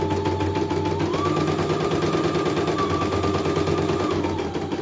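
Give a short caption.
CNY E900 computerized embroidery machine test-stitching a design.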